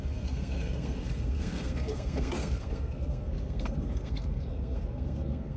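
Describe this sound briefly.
Chewing a bite of crispy fried chicken sandwich.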